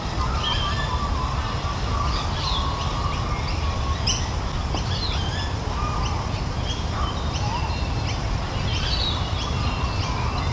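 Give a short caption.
Wild birds chirping and calling over a steady low rumble.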